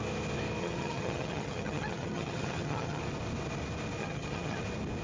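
Motorboat running steadily, a continuous engine drone under a wash of noise.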